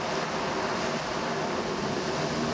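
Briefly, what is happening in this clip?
Landing Craft Air Cushion (LCAC) hovercraft running at speed over the sea: its gas turbines, lift fans and ducted propellers make a steady drone with several low hums, over a hiss of rushing air and spray.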